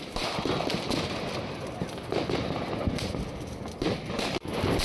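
Fireworks and firecrackers going off: about six sharp cracks at uneven intervals over a steady background din.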